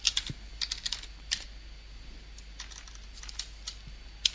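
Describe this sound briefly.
Computer keyboard being typed on.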